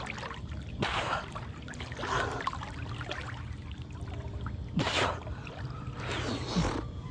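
Pool water splashing and sloshing in separate bursts as a swimmer strokes slowly through it close to the microphone, with her breath puffing out at the surface.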